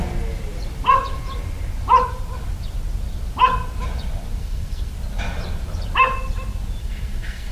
howling cows in the stable, car passing by
the city, the country & Me: july 11, 2015